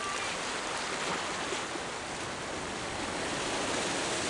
San Diego, New Taipei City - Sound of the waves
On the coast, Sound of the waves
Zoom H6 MS mic+ Rode NT4